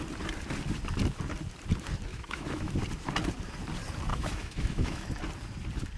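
Mountain bike riding down a rough, rocky and rooty dirt trail: a steady rumble of tyres on the ground with irregular knocks and rattles from the bike as it hits roots and rocks.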